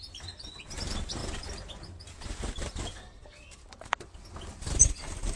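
European goldfinches flying about a wire cage: wingbeats in short flurries, loudest about four and a half seconds in, with a few chirps. One of them is a bird whose broken wing has healed, flying without trouble.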